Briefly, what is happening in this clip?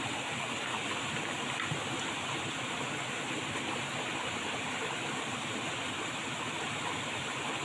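Steady rush of flowing stream water.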